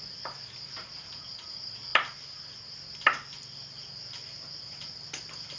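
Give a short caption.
Steady high insect chirring.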